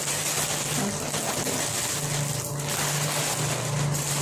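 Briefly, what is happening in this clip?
Plastic courier mailer bag crinkling and rustling as it is picked and torn open by hand.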